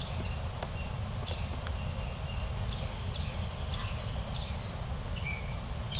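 Small birds chirping: short, high, falling calls repeated irregularly, a little louder near the end, over a steady low background rumble.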